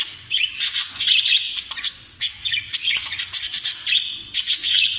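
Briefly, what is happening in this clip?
A group of jumbo budgerigars chattering and warbling: a dense, continuous stream of high chirps and squawks.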